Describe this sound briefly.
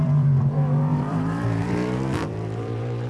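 Cadillac V-LMDh prototype race car's V8 engine coming up and past at speed.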